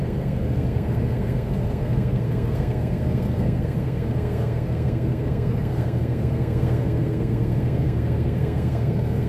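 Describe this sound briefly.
Car driving at a steady cruising speed: a constant low drone of engine and tyre noise that holds level throughout.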